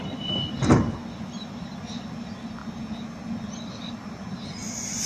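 Stationary Waratah electric train's steady low hum at the platform, with a single sharp thump about a second in and a hiss rising near the end.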